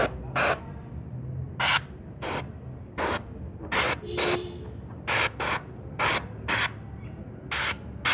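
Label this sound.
air blow gun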